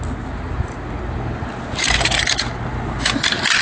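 Light clicks and rattles of small hard objects being handled: a quick cluster about halfway through, then two sharper clicks near the end.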